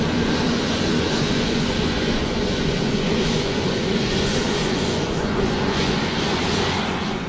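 Small quadcopter drone's electric motors and propellers buzzing steadily, a constant whirring hum with an airy hiss over it.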